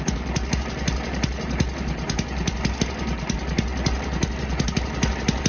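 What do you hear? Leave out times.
ET6 model hit-and-miss engine, a small single-cylinder spark-ignition engine, running on its first start from stone cold. It makes a fast, steady mechanical clatter with louder sharp beats at uneven intervals.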